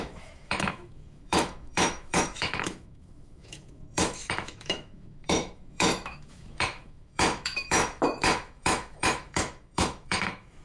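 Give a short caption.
Blacksmith's hand hammer striking a steel drift down through a punched slot in a red-hot bar on the anvil, opening the hole out.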